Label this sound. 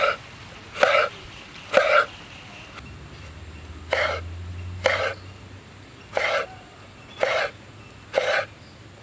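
knife chopping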